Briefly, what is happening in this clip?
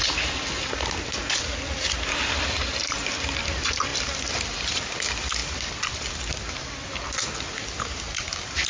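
A person biting and chewing roasted chicken off a stick, with irregular crunching clicks throughout.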